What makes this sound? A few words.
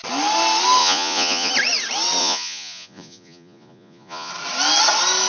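electric drill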